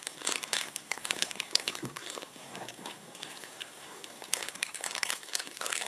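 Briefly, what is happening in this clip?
Bubble gum chewed close to the microphone.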